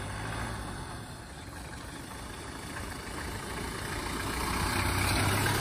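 A car driving, its engine rumble and road noise growing steadily louder, loudest near the end.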